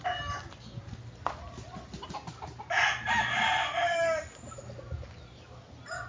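Rooster crowing. One full crow comes about two and a half seconds in and drops in pitch at its end, with shorter calls near the start and another starting near the end.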